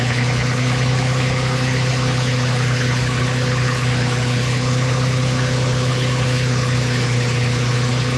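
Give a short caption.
Sawmill head rig running under load as the carriage feeds a log through the saw: the engine and saw hum steadily.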